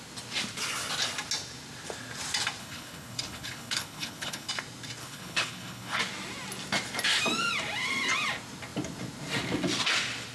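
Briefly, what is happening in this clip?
Irregular metal knocks, clanks and clicks of a lift-kit steering knuckle and hand tools as it is worked onto a truck's upper and lower ball joints.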